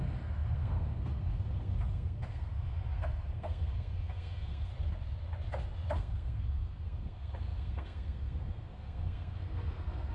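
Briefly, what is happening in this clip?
Container freight train rolling away on the track.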